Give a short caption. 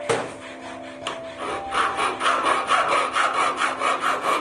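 A steel hand file rasping back and forth across a 14k champagne-gold ring held against a wooden bench pin, shaping the band's soft rounded profile by hand.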